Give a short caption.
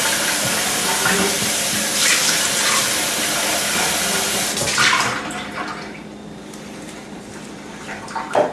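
Kitchen tap running into a stainless steel sink.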